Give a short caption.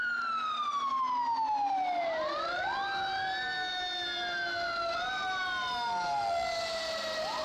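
Fire truck siren on a tractor-drawn aerial ladder truck leaving the station. Street noise first.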